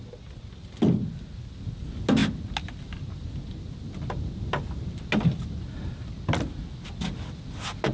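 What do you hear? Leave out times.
Chainsaws being set one after another into grooves cut in a wooden 4x4 rack in a pickup bed: irregular knocks and clunks of the saws' housings and bars against the wood and the bed liner.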